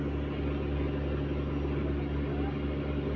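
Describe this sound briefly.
Fishing boat's inboard diesel engine running steadily at a constant low drone, heard close on board, with water rushing past the hull.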